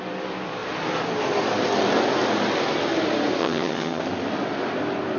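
A pack of dirt late model race cars' V8 engines running at speed, swelling as they go by about a second in, with the engine note falling as they pass.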